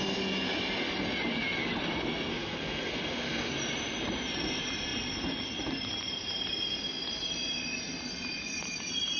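Passenger coaches of an express train hauled by an EP09 electric locomotive rolling past close by. The wheels run on the rails with a thin, high squeal and a few sharp clicks over rail joints. It is loudest at first, as the locomotive draws away, then settles.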